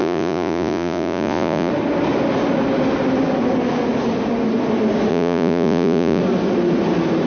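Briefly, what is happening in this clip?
Moscow Metro 81-717.5/714.5 train pulling into the station.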